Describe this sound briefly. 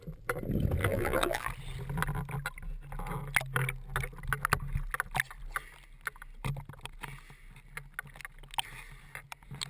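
Underwater sound through a camera housing: a scuba diver's exhaled bubbles rushing past in bursts, with many clicks and knocks from handling the speargun the camera is mounted on, over a low steady hum.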